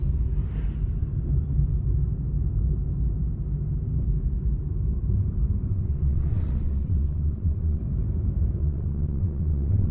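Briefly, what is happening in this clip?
Vehicle driving along a road, with steady low engine and tyre rumble.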